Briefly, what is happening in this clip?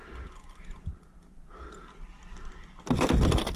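Fishing gear handled on a kayak: faint rustling and small clicks while the line is wound in.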